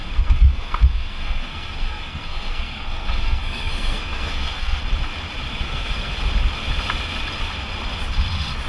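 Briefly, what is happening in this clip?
Wind buffeting a helmet-mounted GoPro's microphone as a Lapierre Spicy 327 mountain bike rolls fast downhill over gravel, tyres crunching on loose stones.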